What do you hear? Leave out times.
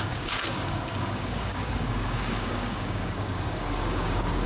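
Wind noise on the microphone over a steady low hum, with a few sharp clicks and four brief high-pitched chirps.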